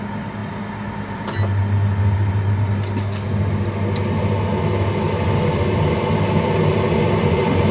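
Steady low mechanical hum from kitchen appliances, getting louder about one and a half seconds in, with a few light clicks a little later.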